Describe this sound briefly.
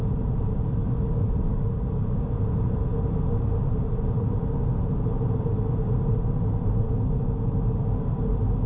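Car driving at a steady pace: continuous low road and engine rumble with a steady hum above it, no change in speed.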